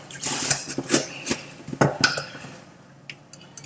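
A cardboard box being cut open with a small blade: a string of short scrapes and clicks, thinning out near the end.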